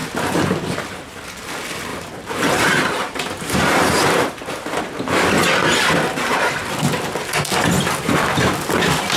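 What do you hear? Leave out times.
Plastic wrapping and foam packing rustling and crinkling as they are pulled out of a plywood crate, with several sharp knocks and bumps against the wood.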